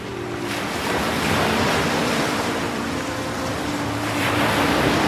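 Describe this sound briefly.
Ocean surf washing onto a sandy beach.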